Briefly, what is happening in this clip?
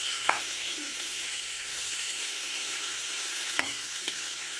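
Chicken pieces sizzling in hot oil in a frying pan as they are sautéed with ginger, onion and garlic, a steady frying hiss with scattered sharp clicks.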